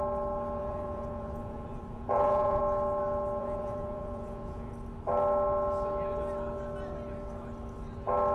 Muhlenberg College, West Chew Street, Allentown, PA, USA - Haas Bell Tower Outside of Egner Chapel
The 10AM bells ring from the Haas building. They can be heard outside the Egner Memorial Chapel during finals week at Muhlenberg College.
10 December 2014, 09:59